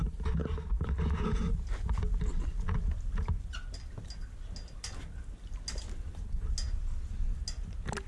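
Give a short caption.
Muffled underwater rumble of water moving around a submerged camera housing.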